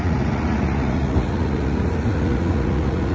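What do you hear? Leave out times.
Truck crane's diesel engine running at raised revs to drive the hydraulics while the telescopic boom extends, a steady hum with several held tones.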